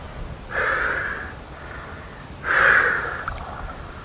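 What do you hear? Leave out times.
A wooden boat being paddled across still water.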